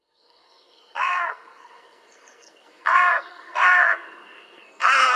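Crow cawing four times: a single caw, a quick pair, then a longer, rougher caw near the end.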